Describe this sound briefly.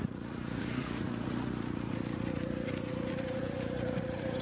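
A drywasher running steadily, its engine-driven blower giving a constant hum, while dry gravel is poured from buckets onto its shaking wire classifier screen.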